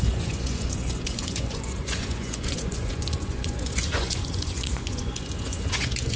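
Water from a garden hose splashing onto potted plants, over a steady low rumble.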